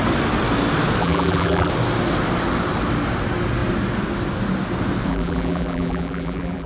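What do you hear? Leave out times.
Street traffic: a motor vehicle passing by.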